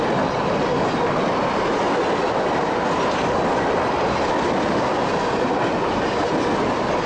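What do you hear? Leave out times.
CSX mixed freight train rolling past at close range: a loud, steady rumble and clatter of steel wheels on the rails as car after car goes by.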